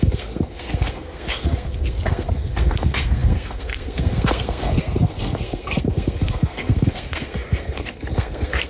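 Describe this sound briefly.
Footsteps walking at a steady pace on a hard walkway, with a low rumble on the microphone throughout.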